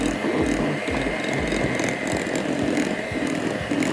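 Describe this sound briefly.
Electric hand mixer running steadily at a constant high whine, its beaters churning butter, cream cheese and icing sugar into cream cheese frosting in a glass bowl.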